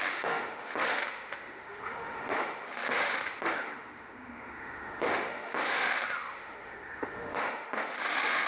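Aerial fireworks going off overhead: a sharp bang every second or two, each followed by crackling sparks. Near the end comes a rapid run of crackles.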